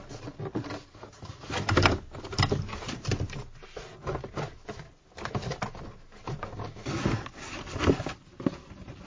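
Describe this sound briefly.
Cardboard being handled on a work surface: irregular taps, scrapes and rustles.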